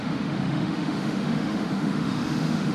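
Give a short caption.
Pilatus PC-21 trainer's PT6A turboprop engine and five-blade propeller running steadily at taxi power.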